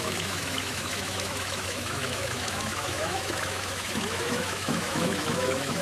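Steady rush of running water from a stream flowing down a rocky channel into a pool.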